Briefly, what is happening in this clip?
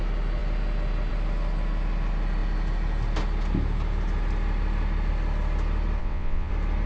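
Engine of a Hough H80B wheel loader running steadily and loudly.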